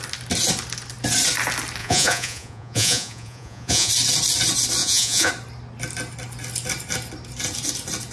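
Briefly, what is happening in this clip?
Metal blade of a floor scraper scraping old, flaky kiln wash off a kiln shelf in short, uneven strokes, with loosened chips of wash and glaze clinking and rattling.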